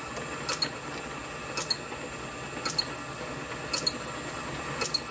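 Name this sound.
machine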